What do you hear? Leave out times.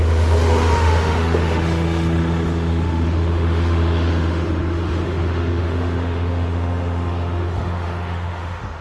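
Semi truck with a diesel engine passing at highway speed.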